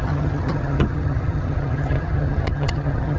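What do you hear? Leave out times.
An engine idling steadily, a low even hum, with a few faint clicks over it.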